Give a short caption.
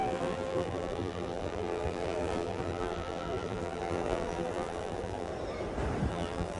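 A New York City subway L train pulling out of the station.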